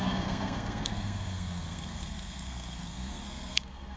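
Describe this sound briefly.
City bus's diesel engine pulling away from a stop.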